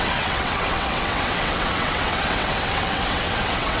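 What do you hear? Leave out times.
Steady rushing of water from an indoor surf machine: a fast sheet of pumped water racing up the padded wave surface and spraying over at the crest, an even roar with no pauses.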